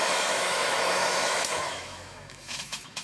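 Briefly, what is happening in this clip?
Handheld hot-air dryer running steadily, a constant blowing rush with a low hum, drying a paint wash on a crackle-medium finish.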